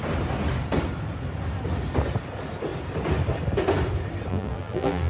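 Passenger train running at speed, heard from inside the coach: a continuous low rumble with irregular clacks of the wheels over the rail joints.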